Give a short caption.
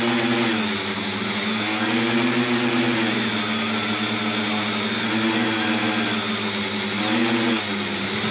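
Tricopter's electric motors and propellers buzzing, heard from the phone mounted on the airframe. The pitch wavers up and down constantly as the motor speeds change in flight.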